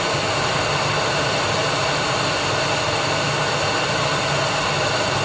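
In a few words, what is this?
hot air gun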